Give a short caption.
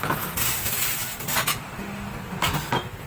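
Light clatter of kitchen items being handled on a countertop: a handful of short clicks and knocks.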